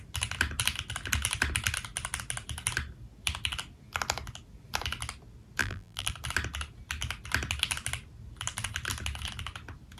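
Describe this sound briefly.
Fast typing on a Tofu65 mechanical keyboard (acrylic case, aluminium plate, lubed Gateron milky yellow linear switches, HK Gaming 9009 keycaps): a dense run of clacky keystrokes.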